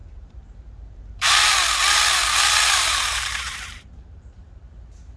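Saker 20 V cordless mini chainsaw triggered about a second in and run free for a couple of seconds, its electric motor and chain giving a whine that wavers in pitch, then winding down. A short, much fainter burst follows near the end.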